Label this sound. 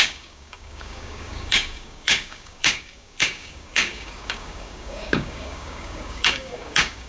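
hammer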